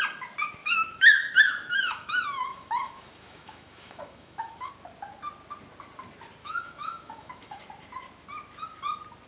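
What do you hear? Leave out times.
Wolfspitz puppies whimpering and yelping in many short, high cries that fall in pitch.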